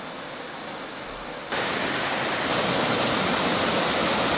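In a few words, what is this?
waterfall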